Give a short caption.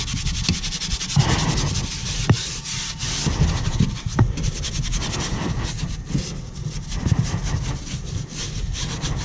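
Continuous irregular scrubbing and rubbing against a surface, with small knocks here and there and a faint steady whine through about the first two-thirds.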